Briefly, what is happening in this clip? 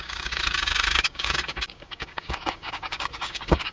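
Foam model-aircraft parts being handled, rubbed and scraped on a wooden workbench, with scattered sharp clicks and knocks, and a utility knife working against the foam fuselage.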